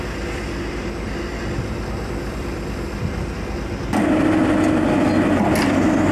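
Steady low rumble of the lowbed truck's engine idling. About four seconds in it cuts suddenly to the much louder, steady running of a Komatsu PC200 excavator's diesel engine, with a couple of sharp knocks about a second and a half later.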